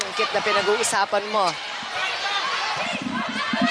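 Indoor volleyball match ambience: voices from the crowd and court, with several sharp knocks of the ball being hit or landing.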